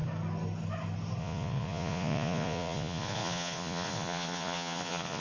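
Two Nissan GU Patrol drag trucks, one with a 6-litre LS V8, launching off the line together. Their engines hold a steady drone, then rise in pitch as they accelerate down the strip about two to three seconds in.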